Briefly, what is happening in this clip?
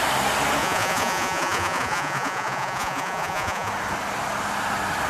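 City street traffic.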